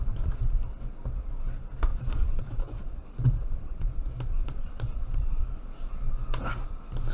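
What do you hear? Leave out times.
Kraft cardstock pieces being handled and rubbed with a plastic folding tool on a cutting mat: soft brushing and scraping with a few light taps, over a steady low hum.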